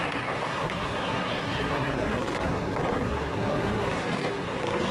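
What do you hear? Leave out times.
Several stock car engines racing past, revving and rising and falling in pitch as the cars go by, with a few sharp knocks among them.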